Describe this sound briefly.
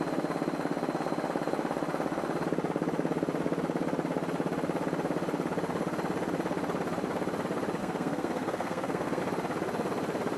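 Helicopter engine and rotor drone heard from on board.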